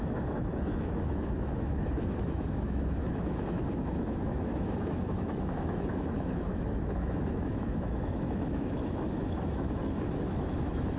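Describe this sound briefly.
Norfolk Southern freight train's covered hopper cars rolling past close by: a loud, steady rumble of steel wheels on the rails.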